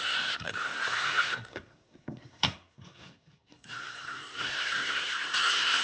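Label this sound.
cordless drill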